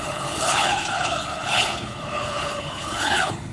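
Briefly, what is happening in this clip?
BMX bike tires rolling fast on smooth concrete, a whirring hum that rises and falls in pitch as the rider speeds up and slows through the bowl's transitions.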